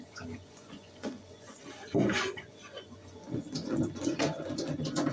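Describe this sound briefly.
Kitchen tap water running into a sink and dripping.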